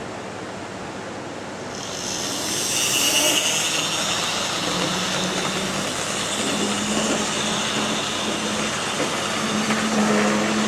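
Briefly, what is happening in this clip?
Wrenn OO-gauge model tank locomotive and coaches running on the layout's track.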